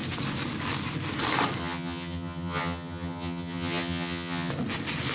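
Plastic bubble wrap around a camcorder crinkling and crackling irregularly as hands handle and turn the wrapped camera.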